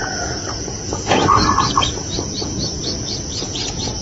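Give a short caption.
Newly hatched chicks peeping faintly.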